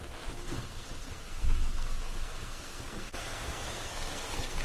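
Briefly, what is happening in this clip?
Wooden spatula stirring soya chunks through masala in a non-stick pan, with scraping and clicking strokes over a steady sizzle.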